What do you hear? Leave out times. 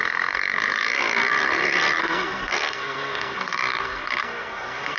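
Yamaha WR250F dirt bike's single-cylinder four-stroke engine revving up and dropping back again and again as it is ridden hard round a motocross track, with frequent sharp knocks and clatter over the engine.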